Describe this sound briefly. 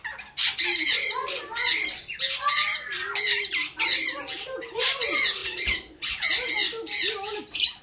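Parrot squawking over and over in short, harsh calls, mixed with lower, voice-like chatter.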